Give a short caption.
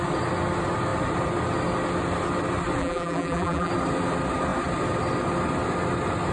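Steady hum of a stationary green electric commuter train at the platform, with several constant tones from its onboard equipment.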